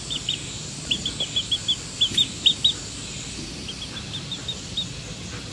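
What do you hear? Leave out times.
Young chicken peeping.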